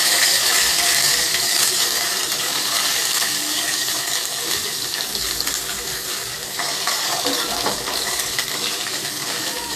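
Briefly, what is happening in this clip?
Chopped onion, garlic and ginger-garlic paste sizzling in hot oil in a non-stick kadai on a medium-high flame, with a wooden spatula stirring and scraping the pan now and then.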